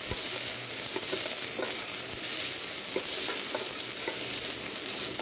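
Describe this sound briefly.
Chopped onions and green chillies sizzling in hot oil in a stainless steel pot while a metal spoon stirs them, with scattered clicks and scrapes of the spoon against the pot. The onions are being sautéed until they brown.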